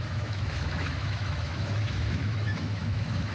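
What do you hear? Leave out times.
Boat engine idling steadily under a constant wash of sea and wind noise, with water splashing against the hull as a small black marlin thrashes alongside.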